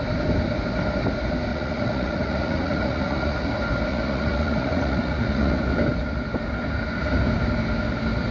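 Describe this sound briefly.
Keikyu 1500 series chopper-controlled electric train at about 90–100 km/h, heard from on board: running noise with the steady hum of the chopper control while under power.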